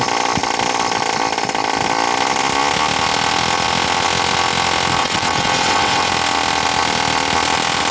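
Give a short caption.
Small homemade single-cylinder two-stroke engine running fast on a gasoline and oil mix, a steady high-pitched buzz.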